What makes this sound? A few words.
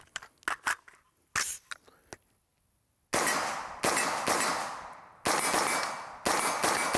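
rifle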